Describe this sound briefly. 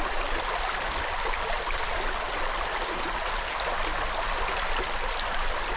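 Small trout stream running steadily, an even rush of flowing water.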